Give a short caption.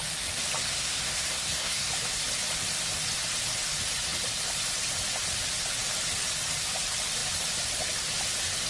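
Flour-coated chicken pieces deep-frying in hot oil in an enamelled cast-iron pot: a steady, even sizzle of bubbling oil.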